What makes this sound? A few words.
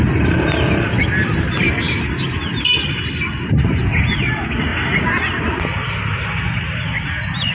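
birds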